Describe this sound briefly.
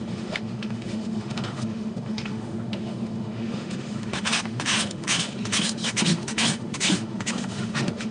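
Farrier's hoof knife paring and scraping the sole of a large feathered draft horse's hoof: scattered light scrapes and clicks.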